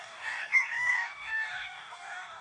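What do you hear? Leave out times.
Roosters crowing in repeated, overlapping bouts, with clucking between.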